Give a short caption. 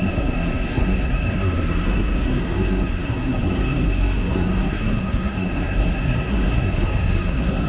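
Steady drone of an airliner heard from inside the passenger cabin: a low rumble with several high, steady whining tones held over it.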